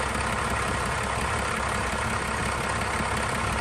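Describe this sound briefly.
1989 first-generation 12-valve Cummins 5.9 L inline-six turbodiesel idling steadily.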